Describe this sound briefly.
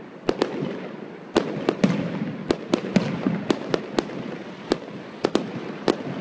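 Aerial fireworks display.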